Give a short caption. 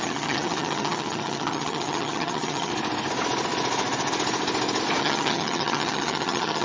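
Engine of a 2-in-1 concrete mixer with lift attachment running steadily with a fast, knocking beat while it drives the hoist.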